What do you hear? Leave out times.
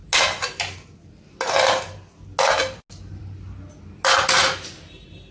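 A steel spoon and plastic serving plates clattering and knocking in a string of short, sharp clinks.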